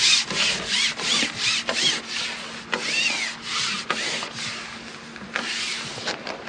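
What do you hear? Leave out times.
Carbon fishing pole being shipped out hand over hand.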